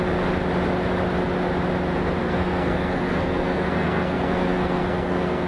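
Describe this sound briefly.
Light propeller aircraft's engine running steadily with a constant drone.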